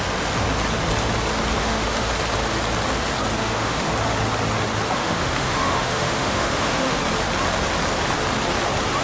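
Rows of fountain jets spraying into a large shallow pool, a steady hiss and splash of falling water.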